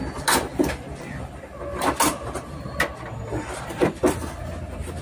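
Hands handling and pressing down the plastic diffuser sheets of an LED TV's backlight assembly as it is put back together: scattered sharp clicks and taps, about seven of them, the loudest a little past two seconds in.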